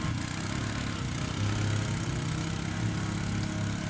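ATV engine running at low speed under load as it drags a moose carcass through tall grass, its pitch wavering slightly.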